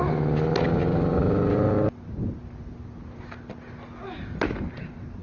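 Softball pitches popping into a catcher's mitt: a crack about half a second in over a steady hum, then, after the hum cuts off, a single louder crack near the end.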